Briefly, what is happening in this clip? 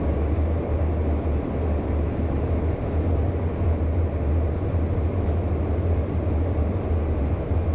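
Steady in-flight cockpit noise of a HondaJet, the twin GE Honda HF120 turbofan business jet: a constant low hum under an even rush of airflow, unchanging throughout.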